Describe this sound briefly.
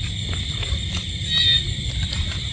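Night insect chorus trilling steadily at a high pitch.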